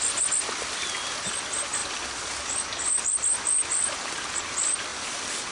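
A small songbird calling: very high, thin, short notes in quick runs, the longest run about two and a half seconds in.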